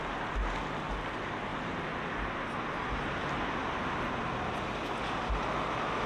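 Steady, even rush of downtown street traffic, with a couple of brief low thumps.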